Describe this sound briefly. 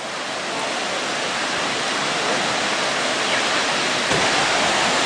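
Waterfall rushing, a steady even roar of falling water.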